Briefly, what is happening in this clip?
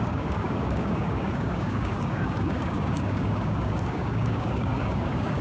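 Steady rain falling on a river and a rain-dimpled puddle, over the even rush of the river's flow, with scattered sharp ticks of single drops landing close by.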